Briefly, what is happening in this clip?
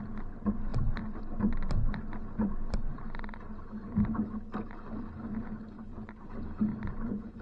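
Single-blade paddle strokes driving an outrigger canoe (va'a): the blade catching and pulling through the water with splashing in a steady stroke rhythm.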